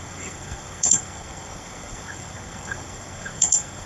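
A computer mouse double-clicked twice, about two and a half seconds apart, against near silence.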